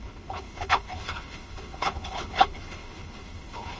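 Steel divider point scratching a scribe line into a mild steel plate through permanent marker: a few short, sharp scratches and ticks with gaps between them.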